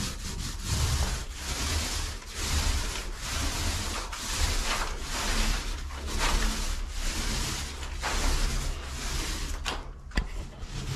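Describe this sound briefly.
Paint roller on an extension pole rolling PVA primer onto textured drywall walls: a steady rubbing swish that swells and fades with each up-and-down stroke.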